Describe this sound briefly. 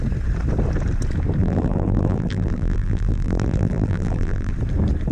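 Wind buffeting the microphone over the steady rumble of an enduro mountain bike's tyres rolling fast down a dirt trail, with frequent small clicks and rattles from the bike.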